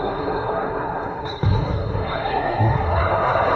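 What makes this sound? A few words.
whistle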